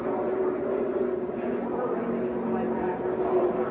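NASCAR Cup stock cars' V8 engines running at speed: a steady, unbroken drone with held tones as the field passes.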